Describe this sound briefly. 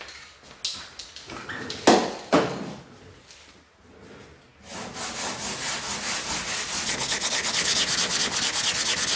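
A few scattered knocks and scuffs.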